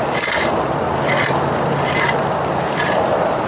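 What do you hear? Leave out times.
Steel putty knife scraping wet hydraulic cement.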